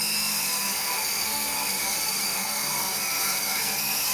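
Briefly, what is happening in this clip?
Electric die grinder running at high speed, its burr grinding the dropout of a titanium bicycle frame.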